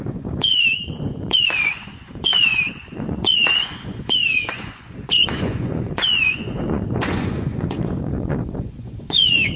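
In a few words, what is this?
firecracker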